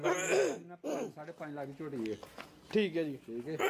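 Men talking, with a rough, noisy burst a moment in and another near the end.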